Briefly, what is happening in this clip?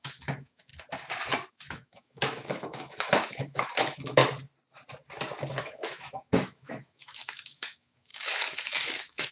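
A 2016-17 Fleer Showcase hockey card hobby box being torn open and its foil packs pulled out and ripped: a run of irregular tearing, crinkling and rustling of cardboard and foil wrappers, with short pauses.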